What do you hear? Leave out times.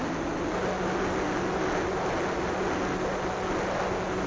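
Engine and propeller of a Su-26 aerobatic model plane heard from on board, running at a steady pitch that changes with the throttle.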